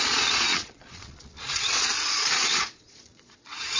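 DeWalt cordless pole saw's small chainsaw running in three short bursts, its chain cutting into thick shrub stems and stopping between bursts.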